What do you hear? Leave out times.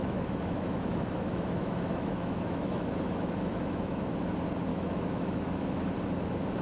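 Steady drone of a car driving at motorway speed, heard from inside the cabin: engine hum with tyre and road noise, unchanging throughout.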